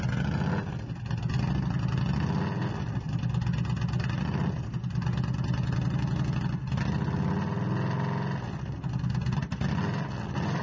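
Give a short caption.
Yamaha XVS1300 Midnight Star's V-twin engine running through an aftermarket Big Gun exhaust, with a steady low, pulsing note.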